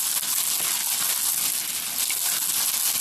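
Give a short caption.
A hand in a thin plastic glove squishing and kneading a wet mixture of mashed tofu, chopped shrimp and vegetables with starch and egg in a glass bowl.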